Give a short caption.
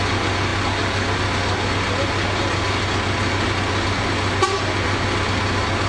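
Heavy diesel truck engine running steadily as a DAF fire engine pulls up at low speed, with a constant low rumble.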